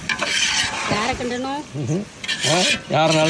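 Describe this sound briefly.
A long metal spoon stirring chicken and masala in a large metal cooking pot, scraping through the food and clicking against the pot's sides. Pitched voice- or call-like sounds rise and fall at times behind it.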